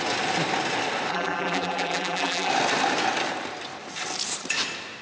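Continuous mechanical rattling and buzzing, like a small machine running, that starts abruptly. It eases off about three and a half seconds in, with a few sharp clicks, then picks up again near the end.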